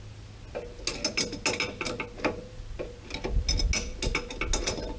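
Wrench working loose the hydraulic hose fitting on a loader lift cylinder: clusters of quick metallic clicks, starting about a second in.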